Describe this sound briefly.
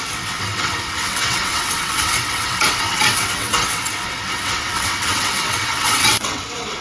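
Glass marbles rolling along the steel-wire rails of a rolling ball sculpture: a steady rattling hiss, broken by several sharp clicks.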